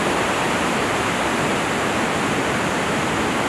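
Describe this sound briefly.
Steady rushing of running water from a mountain stream.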